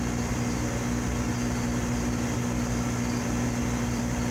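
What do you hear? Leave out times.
Steady hum and hiss of aquarium aeration: an air pump running and a stream of air bubbles rising through the tank water from an airline tube.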